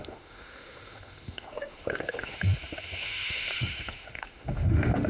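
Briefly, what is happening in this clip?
Water sloshing, splashing and gurgling as a scuba diver goes under.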